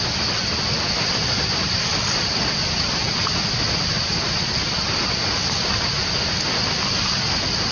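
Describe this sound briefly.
Steady high-pitched drone of insects, unbroken throughout, with a few faint clicks scattered through it.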